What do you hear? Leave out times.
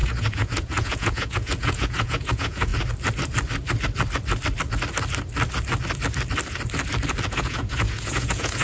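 Guinea pig chewing corn husk and silk: a faint, steady run of rapid small crunching clicks.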